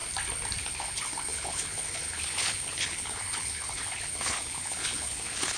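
Water drops falling on a large yam leaf in scattered light ticks and taps, over a steady thin high-pitched tone and a low rumble.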